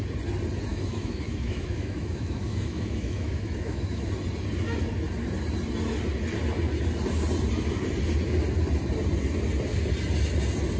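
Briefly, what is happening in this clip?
Freight train of covered hopper cars rolling past: a steady, loud rumble of steel wheels on rail, with a few short clanks.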